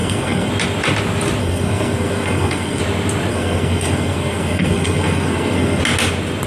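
A screwdriver ticking and clicking against the screws and metal screen brackets while backing out the screws that hold an HP laptop's LCD panel in its lid. The clicks are few and scattered, with a close pair near the end, over a steady low hum.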